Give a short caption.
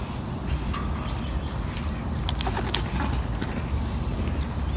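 Wingbeats of several large black birds landing and taking off.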